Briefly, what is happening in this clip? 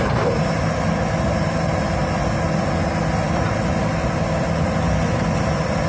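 Komatsu hydraulic excavator's diesel engine running steadily as the machine works and moves through brush, with a few short sharp knocks now and then.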